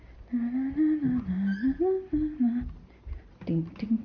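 A woman humming a short tune without words: a few held notes stepping up and down in pitch, with low bumps from the camera being handled in the second half.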